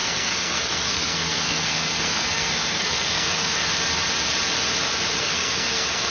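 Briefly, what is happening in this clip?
The GMP King Cobra model helicopter's two-stroke glow engine and rotors running steadily in flight, heard as an even hiss with a faint engine tone drifting in and out.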